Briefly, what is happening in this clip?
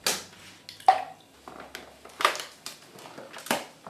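Handling of plastic bath toys and their cardboard packaging over a stainless steel tray of gooey slime water: a string of sharp clicks and knocks.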